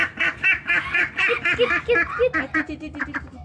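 Ducks quacking in a rapid, steady series, about four or five quacks a second, which grow quieter over the last second or so.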